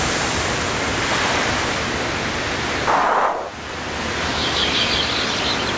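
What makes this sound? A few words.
ocean waves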